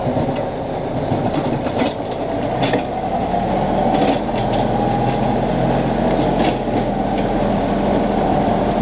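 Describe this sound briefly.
Compact tractor engine running steadily while mowing.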